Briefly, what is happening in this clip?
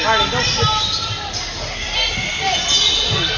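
Indoor volleyball rally on a hardwood gym court. There are a few sharp hits of the ball, and many short squeaks of sneakers on the floor. Voices of players and spectators ring out in the echoing hall.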